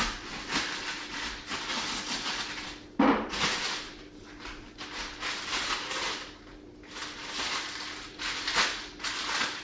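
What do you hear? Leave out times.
Newspaper rustling, crinkling and tearing in irregular bursts as items wrapped in it are unwrapped.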